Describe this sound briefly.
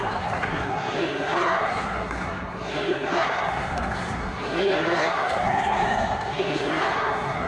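A basketball being dribbled on a hardwood court, with voices carrying through the arena around it.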